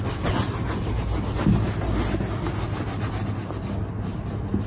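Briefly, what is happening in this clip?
A wipe rubbed back and forth over the pebbled leather of a handbag, a faint steady scrubbing as the leather is cleaned and conditioned, with a small knock now and then.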